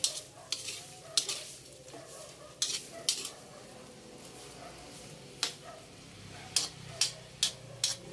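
Metal spatula scraping and clinking against a wok as yard-long beans are stirred in simmering adobo sauce, with a light sizzle underneath. The strikes come irregularly, a few at a time, and bunch up near the end.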